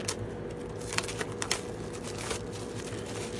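Packaging on a makeup palette being torn open and handled: a string of crinkles and sharp crackles, busiest about halfway through.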